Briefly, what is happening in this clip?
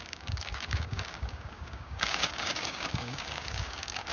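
Plastic mailer bag and packaging being torn open and crinkled by hand.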